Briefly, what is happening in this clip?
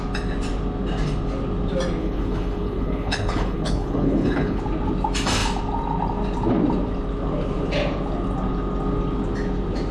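Dishes and cutlery at a breakfast table clinking and tapping several times over a steady hum, with brief murmurs of voices.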